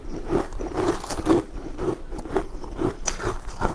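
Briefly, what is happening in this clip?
Close-up crunching and chewing of purple frozen ice crystals, bitten off in chunks.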